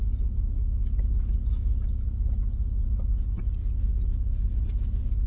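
Steady low rumble of a car engine idling, heard from inside the cabin, with a few faint small clicks over it.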